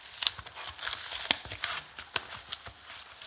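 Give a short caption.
Plastic wrap crinkling and tearing as an Aficionado basketball card box is unwrapped and opened, with cardboard scraping and sharp taps as the foil packs slide out and are set down on a wooden table.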